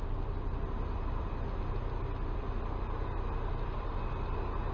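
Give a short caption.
Alstom Citadis 403 tram approaching along the track.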